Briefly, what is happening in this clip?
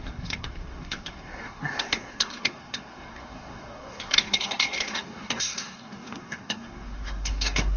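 Irregular metallic clicks, taps and knocks of hand tools working on combine harvester parts during a repair.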